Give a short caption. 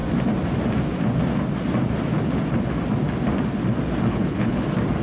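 Massed Portuguese bass drums (bombos) of a festival drum group beating together in a dense, continuous rolling rumble.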